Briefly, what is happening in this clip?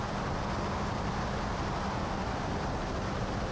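Motorcycle engine running steadily at cruising speed under a heavy rush of wind and road noise on the camera microphone. Its low note holds steady, dipping slightly in pitch a few times.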